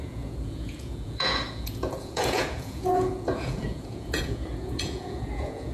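A metal spoon clinking and scraping against a cooking pot and a ceramic plate while stew is served over rice. There are a handful of sharp clinks, spaced roughly a second apart, starting a little under one and a half seconds in.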